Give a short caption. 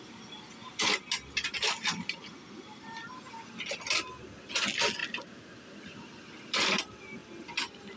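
JCB 3DX backhoe loader at work: sharp, irregular metallic clanks from its bucket and arm over a steady engine hum.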